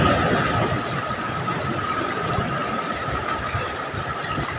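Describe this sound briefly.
Seawater lapping and wind noise on the microphone.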